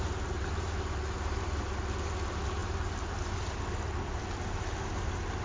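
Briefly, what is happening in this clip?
Boat engine running steadily, a constant low drone heard on board.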